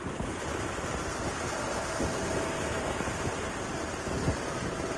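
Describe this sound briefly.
Liugong motor grader's diesel engine running steadily as it spreads gravel, with a faint steady whine that comes and goes.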